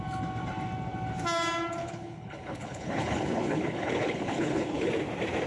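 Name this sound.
train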